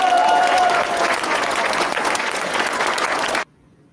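Audience applauding, dense clapping throughout that cuts off suddenly near the end. A steady held tone sounds over the clapping for the first second.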